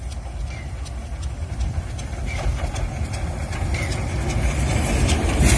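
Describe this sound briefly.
Steam tank locomotive 310.0134 running past with its train of coaches, wheels clattering on the rails, growing louder as it nears.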